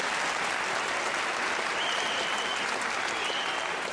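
Large theatre audience applauding, a dense clapping sound that begins to die away near the end. A thin, steady high tone runs over it for about two seconds in the middle.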